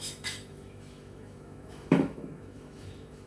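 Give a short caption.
A fork clinking against bowls as chopped green chilli is added to a bowl of eggs.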